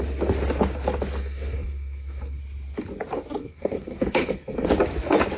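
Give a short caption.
Irregular clicks, knocks and rustling as hands handle a Sanitaire SL635B upright vacuum.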